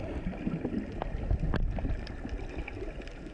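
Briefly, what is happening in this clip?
Muffled water sound through a GoPro's waterproof housing held underwater: water rushing and gurgling around the case as it moves, with scattered clicks and crackles.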